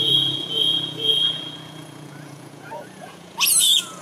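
A macaque gives a short shrill squeal near the end, after a few faint chirps. Before that a steady high whine sits over a low hum for the first second and a half.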